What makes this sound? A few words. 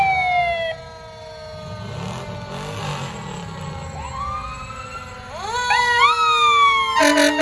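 fire engine siren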